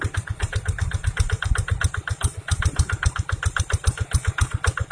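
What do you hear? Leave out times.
Two-wheel hand tractor's single-cylinder diesel engine running under load as it pulls a plough through dry field soil, a rapid, even chugging.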